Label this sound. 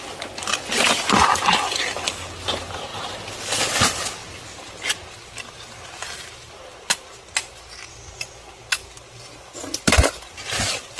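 rustling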